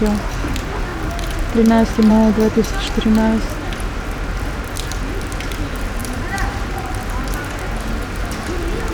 Secret listening to Eurydice, Celje, Slovenia - reading poems with raindrops
reading fragmented poems of my own realities (Petra Kapš)
last few minutes of one hour reading performance Secret listening to Eurydice 13 / Public reading 13 / at the Admission free festival.